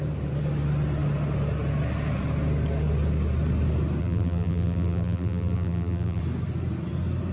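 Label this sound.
engine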